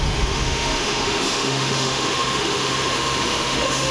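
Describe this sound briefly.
Workshop machinery noise.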